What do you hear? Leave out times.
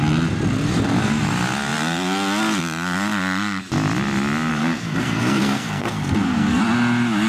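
Enduro dirt bike engines revving hard, the pitch climbing and dropping as riders accelerate and shift through the gears. The sound breaks off abruptly a few times where shots change.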